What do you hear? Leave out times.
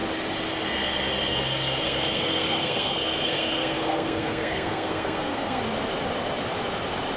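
Miyano BNA-42SY CNC turning centre machining a part.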